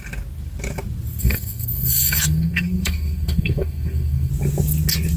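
Someone sipping a cherry slushy, faint, with scattered small clicks and a low hum under it.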